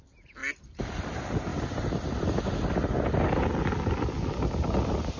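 A mallard duck's short quack, then from about half a second in, loud wind buffeting the microphone over waves washing onto a shingle beach.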